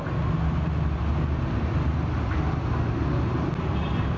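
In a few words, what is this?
excavator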